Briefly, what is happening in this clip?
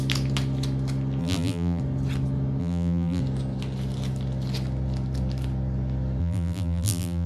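A steady low hum made of several even tones.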